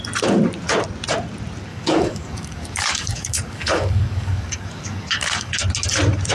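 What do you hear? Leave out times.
American goldfinches pecking and cracking seed on a platform feeder close to the microphone.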